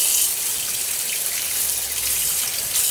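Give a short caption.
Kitchen tap running water onto soaked split chickpeas (chana dal) in a plastic colander while a hand stirs the dal under the stream.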